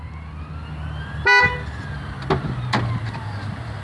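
A car horn gives one short toot about a second in, over a low steady hum. Two sharp clicks follow as the car door is opened.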